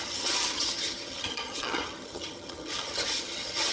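Kitchen knife knocking on a cutting board and utensils clattering as chopped shallot is moved into a food processor bowl. One sharp knock a little under two seconds in is the loudest, with a few lighter taps around it.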